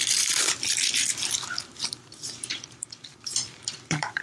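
Plastic crinkling and clicking as a pink microphone-shaped blind-box capsule and its wrapping are worked open by hand. The crinkling is densest in the first second, then thins out into scattered clicks.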